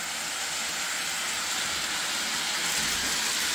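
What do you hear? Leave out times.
Lionel O27 Reading steam locomotive pulling a string of MTH Rail King passenger cars along three-rail track: a steady whir and rumble of wheels and motor on the rails.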